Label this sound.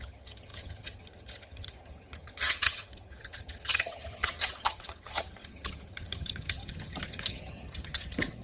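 booster pack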